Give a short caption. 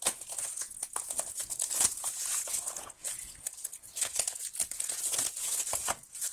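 Packaging of a 2012 Topps Triple Threads baseball card box being torn open and crinkled by hand.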